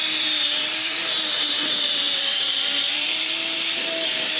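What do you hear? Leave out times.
Handheld electric angle grinder running steadily and grinding rust off a wagon's rusty wheel rim, a motor whine over a gritty hiss.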